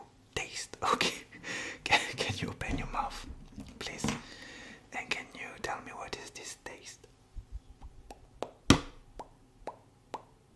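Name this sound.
whispering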